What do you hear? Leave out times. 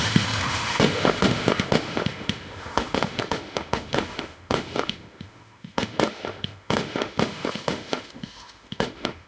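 Fireworks.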